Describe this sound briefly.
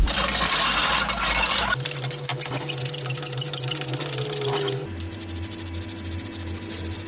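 Metal pieces clinking and rattling in quick, irregular clicks over a steady low hum.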